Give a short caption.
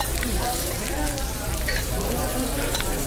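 A steak sizzling in butter on a very hot serving plate: a steady hiss, with faint voices murmuring behind it.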